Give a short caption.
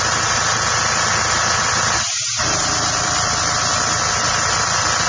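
Master Airbrush gravity-feed airbrush blowing a steady hiss of compressed air over alcohol ink on paper.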